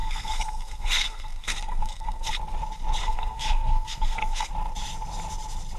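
Rubber boots crunching and scraping on snow-covered ice in irregular footsteps, over a faint steady tone.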